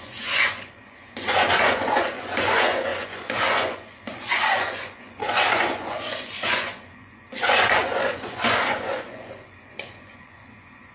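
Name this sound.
spoon stirring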